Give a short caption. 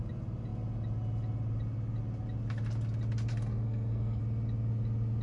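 Diesel engine of a Super C motorhome on a Freightliner chassis, heard from inside the cab.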